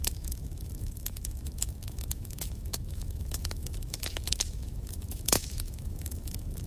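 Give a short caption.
Crackling fire sound: a steady stream of small sharp crackles over a low rumble.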